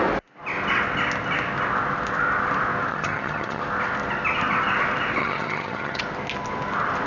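Crows cawing, a run of short, slightly falling calls over steady outdoor background noise. The sound cuts out briefly for a moment just under half a second in.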